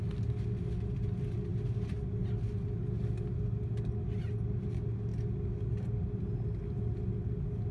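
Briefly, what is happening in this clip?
Cabin noise of an Airbus A330-300 taxiing, heard from a seat over the wing: a steady low rumble of the engines at taxi power with a constant humming tone.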